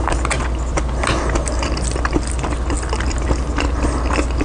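Close-miked eating: a plastic fork clicking and scraping through a takeout bowl of food, with soft wet chewing sounds. There is a sharper click about a second in.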